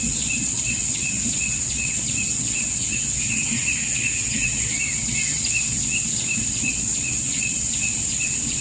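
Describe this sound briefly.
Outdoor insect chorus.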